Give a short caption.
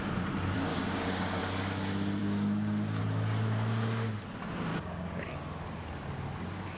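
2005 Dodge 3500's Cummins turbo diesel, with the turbo's silencer ring removed, accelerating through the gears, heard inside the cab: the engine note climbs.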